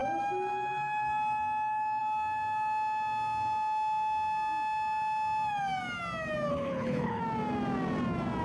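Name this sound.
siren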